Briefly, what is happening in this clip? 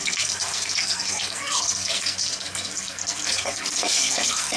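Dried red chillies sizzling and crackling in hot oil in an aluminium kadai, with a steel spoon clicking and scraping against the pan as they are stirred.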